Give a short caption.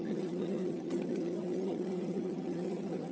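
Steady cabin noise of an Airbus A320-family jet taxiing with its engines at idle: a constant hum with a held tone, and a few faint clicks.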